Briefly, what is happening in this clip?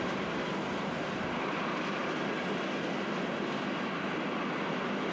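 Deutsche Bundesbahn diesel locomotive engine running under load as it hauls a train of coaches through the station.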